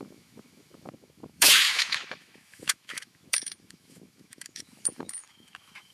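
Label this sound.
rifle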